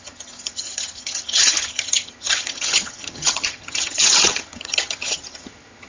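Foil wrapper of a Topps Gold Label baseball card pack being torn open and crinkled by hand, in several bursts of crackling, the loudest about four seconds in.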